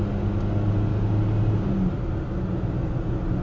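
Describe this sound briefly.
Steady engine and tyre rumble heard from inside a moving car's cabin.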